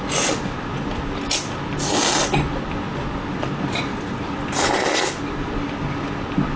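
Cold noodles (yeolmu naengmyeon) slurped in from chopsticks: three noisy slurps of about half a second each, the loudest about four and a half seconds in, with a couple of short clicks between.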